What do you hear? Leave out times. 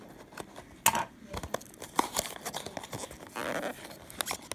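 Takara Tomy Ania cardboard figure box being opened by hand: the paperboard flap and insert scraping and crinkling, with sharp clicks and taps.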